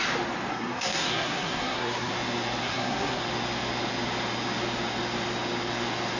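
TIG welder arc striking with a sharp crackle a little over half a second in, then a steady hiss over a constant electrical hum as a fillet weld is built up on a steel shifter stick and bushing.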